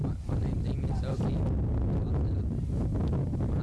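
Wind buffeting an outdoor microphone: a loud, steady low rumble, with faint voices in the background.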